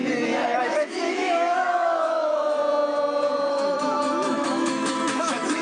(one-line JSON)
{"title": "Štós, Slovakia - Slovenska Utopia", "date": "2011-06-26 01:26:00", "description": "Glimpses of a seemingly utopian society: Slovaks and Roma spontaneously jamming and singing Czechoslovak pop classics, right on the main square of the eastern Slovak village of Štós during the project Kinobus 2011.", "latitude": "48.71", "longitude": "20.79", "altitude": "451", "timezone": "Europe/Bratislava"}